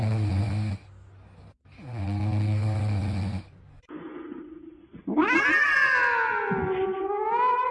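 A sleeping French bulldog puppy snoring: two long breaths. Then a cat yowling loudly, one long call that sweeps down and wavers up and down, starting about five seconds in.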